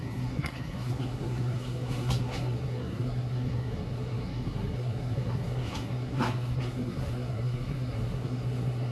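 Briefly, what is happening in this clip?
A steady low hum.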